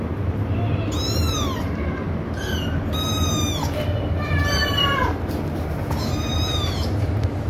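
Kittens meowing: about six separate high-pitched mews, each rising then falling in pitch, over a faint steady low hum.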